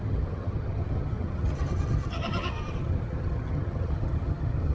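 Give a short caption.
Goats bleating a few times.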